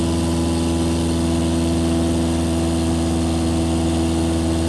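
Cessna 172SP's four-cylinder Lycoming engine and propeller running at steady power, heard from inside the cabin as a constant, even drone.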